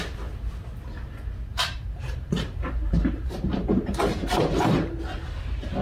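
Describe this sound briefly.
Hands handling a large cardboard box: a few faint, scattered taps and scuffs.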